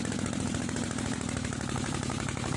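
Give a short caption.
Miniature model công nông (two-wheel tractor) running under load with a steady chugging drone, its pitch wavering as it strains to haul a heavy log-laden trailer through mud.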